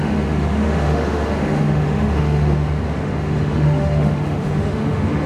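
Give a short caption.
A passenger train pulling slowly into a station close by.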